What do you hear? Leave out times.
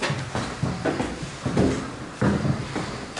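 Footsteps of several people climbing a staircase: an uneven run of thuds and scuffs, a few of them sharper and louder.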